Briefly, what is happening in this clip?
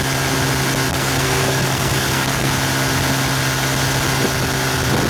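Yamaha FZ150i's single-cylinder engine running at high revs, around 9,000 rpm, at highway speed near 120 km/h. Its pitch sags slightly as road speed eases off. A steady rush of wind and road noise runs underneath.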